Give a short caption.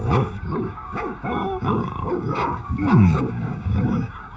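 A dog barking and growling again and again, in short, irregular barks.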